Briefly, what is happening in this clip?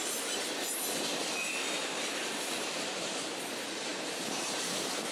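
BNSF double-stack intermodal freight train rolling past: steady rumble and clatter of wheels on rail.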